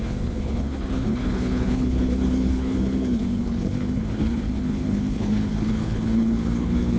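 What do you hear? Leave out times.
Honda NC 750's parallel-twin engine heard from the rider's seat, pulling uphill.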